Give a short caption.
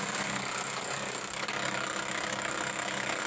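HP 1005 laser printer powering up.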